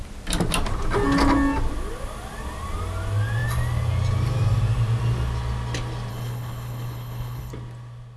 Sound effects > Objects / House appliances
PC startup
Turning on a PC. Significantly shortened (with fade out) from the original source.
pc, startup